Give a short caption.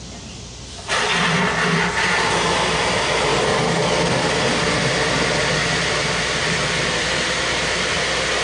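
Aerosol can of Great Stuff expanding foam spraying through its dispenser straw into a hollow cooler lid.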